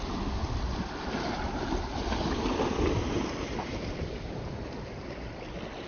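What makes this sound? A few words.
sea water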